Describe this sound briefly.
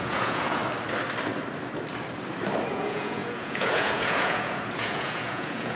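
Ice hockey play echoing in an indoor rink: scattered knocks and thumps of puck, sticks and bodies against the boards over steady arena noise.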